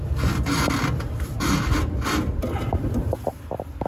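Rubber hose rubbing and scraping against the truck's steel frame as it is pushed and fed along the underside by hand, in several short swishes, followed by a few sharp clicks or taps near the end.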